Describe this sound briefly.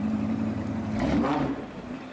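Audi RS6 Avant's twin-turbo V8, tuned to 740 hp with a Milltek exhaust, running at low revs as the car pulls away.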